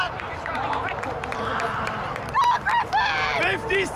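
People shouting and calling out during a soccer game, the loudest shouts coming about two and a half to three and a half seconds in, with scattered short sharp knocks among them.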